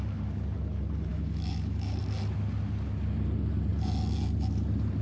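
Yacht's engine running with a steady low hum. Two brief high-pitched sounds come in about two seconds in and again about four seconds in.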